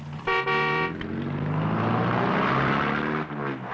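A car horn sounds one short honk about half a second in, over a car engine that grows louder as it approaches. Near the end the engine's pitch falls as the car slows and pulls up.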